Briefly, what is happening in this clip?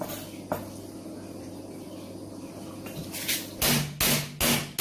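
Kitchen knife chopping lemongrass stalks on a thick round wooden cutting board.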